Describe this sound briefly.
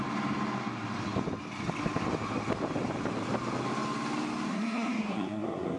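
1969 Plymouth Road Runner's 383 big-block V8, built up with aluminum heads and a big intake, running as the car drives past.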